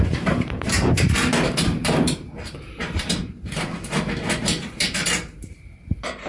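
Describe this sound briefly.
Hand screwdriver turning out the screws of a Rancilio Classe 5 espresso machine's metal top panel: a run of irregular clicks, scrapes and small knocks of metal on metal.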